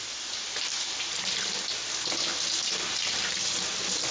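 Kitchen sink faucet running while romaine lettuce leaves are rinsed under it, water hissing and splashing off the leaves into the sink; it gets louder about a second in.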